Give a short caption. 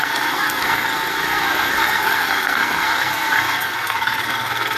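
Royal Enfield Himalayan's single-cylinder engine running steadily as the motorcycle climbs a rough dirt track, slowly getting louder.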